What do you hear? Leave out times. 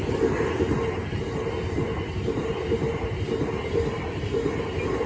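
Freight train of biomass hopper wagons rolling past.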